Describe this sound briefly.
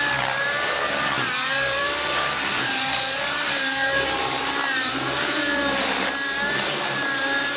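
Outrage Velocity radio-controlled helicopter's glow-fuel engine and rotor running hard through aerobatic flying. The pitch keeps swinging up and down as the manoeuvres change the load.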